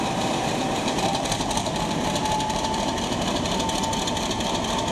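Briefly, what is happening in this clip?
British Rail Class 50 diesel locomotive pulling away with a train of coaches. Its English Electric 16-cylinder engine runs under power with a whine that rises slowly in pitch.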